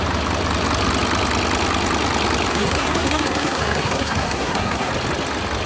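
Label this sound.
truck engine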